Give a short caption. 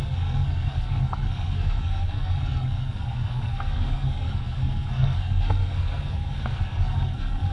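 Wind buffeting the onboard camera's microphone and water rushing along the hull of a racing yacht under sail, a steady low rumble.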